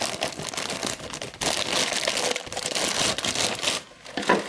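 Clear plastic packaging bag crinkling as it is handled, with a dense crackle that is loudest in the middle, then drops off about four seconds in before one more short rustle.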